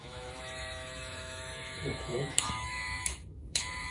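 Electric hair clippers buzzing steadily as they run. The buzz stops with a click a little over three seconds in, then sounds again briefly near the end.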